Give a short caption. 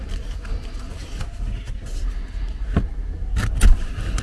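Plastic dog food sack crinkling and dry kibble shifting and clicking as a hand reaches in and lifts out a young opossum.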